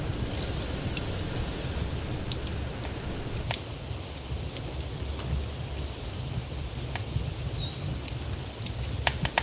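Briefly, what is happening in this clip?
Wood campfire crackling, with scattered sharp pops and snaps over a low steady rumble.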